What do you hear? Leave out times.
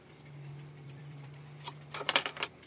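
Light metallic clicks and taps of a steel ruler and combination square being handled and set down on wood while a pencil marks.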